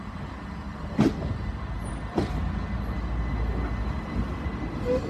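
Class 377 Electrostar electric multiple unit pulling slowly out of a station: a steady low rumble with a few sharp clicks.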